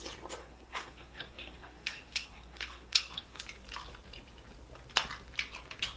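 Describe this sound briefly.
Close-up eating sounds: chewing and biting, with scattered sharp cracks and clicks as shellfish shells are picked and peeled apart by hand.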